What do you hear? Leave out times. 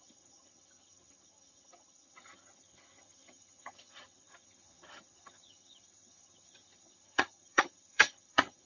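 Steady high-pitched insect drone, typical of crickets, with runs of sharp knocks.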